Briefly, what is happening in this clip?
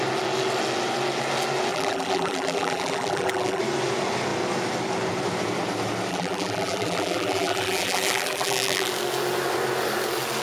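A field of asphalt modified race cars' V8 engines running hard at racing speed, a loud continuous engine noise whose pitch rises and falls several times as the pack goes round.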